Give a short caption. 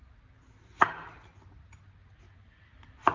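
Cleaver slicing through a peeled raw potato and knocking on a wooden cutting board, one sharp chop per slice.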